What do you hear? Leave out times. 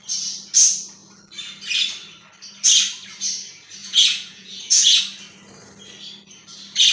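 A flock of budgerigars (budgies) chirping and chattering in quick, overlapping calls that keep coming with only brief gaps. A faint steady low hum runs underneath.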